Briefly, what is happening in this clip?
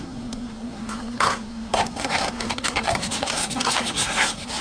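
Metal dough knives scraping and clicking on a steel candy table as a slab of hot hard candy is scraped up and folded, in a run of irregular short scrapes.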